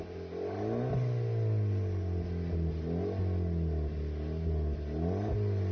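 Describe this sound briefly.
Volkswagen Golf Mk5 TSI fitted with a 3-inch exhaust and a Twister Sport duplex rear silencer with four tailpipes, revved while standing still.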